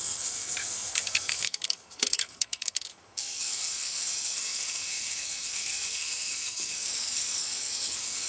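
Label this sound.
spray can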